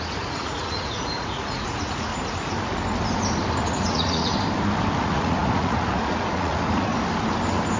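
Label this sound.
nature ambience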